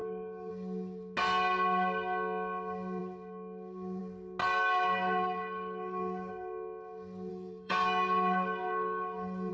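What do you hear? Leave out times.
A single church bell swinging and rung on its own.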